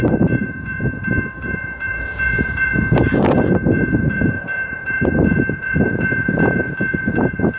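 Railroad grade-crossing bell ringing steadily over gusty, irregular low rumbling of wind on the microphone.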